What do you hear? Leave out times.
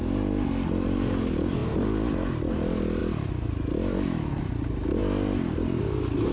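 Dirt bike engine running while riding, its pitch rising and falling again and again as the throttle opens and closes.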